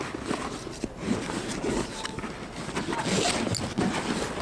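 Fabric of a military backpack rustling as its pocket strap and locking buckle are handled, with a few light clicks from the buckle hardware.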